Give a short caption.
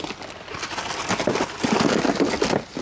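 Plastic-wrapped KitKat bars and cardboard cartons being handled and piled up: irregular crinkling and rustling with many small clicks and taps.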